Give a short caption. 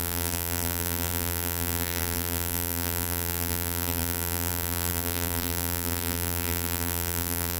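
Steady electrical mains hum in the recording, a low drone with a stack of buzzy overtones that holds unchanged throughout: interference picked up by the audio chain.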